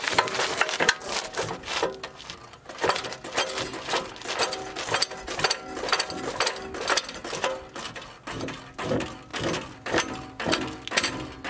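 Repeated hammer blows on steel front-suspension parts, about two strikes a second, each one ringing.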